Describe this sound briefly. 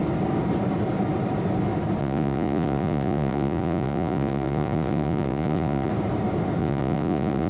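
Steady drone of a jet airliner in flight, heard from inside the passenger cabin: engine and airflow noise, deep and unchanging.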